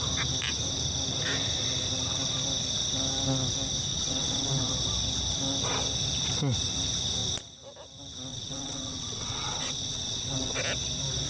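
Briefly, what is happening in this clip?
Steady chorus of insects calling at two high, unbroken pitches, with a few faint clicks and knocks over it.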